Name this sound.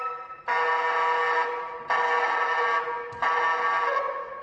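saxophone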